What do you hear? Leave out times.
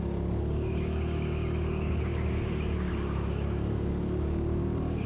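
Rental go-kart driven hard around an indoor track, heard from on board: its motor runs with a steady note, and several short bursts of tyre squeal come as it goes through the corners.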